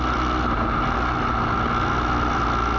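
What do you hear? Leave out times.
500 mini sprint car's engine running at racing speed, heard up close from on board.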